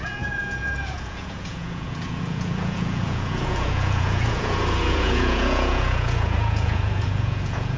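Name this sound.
rooster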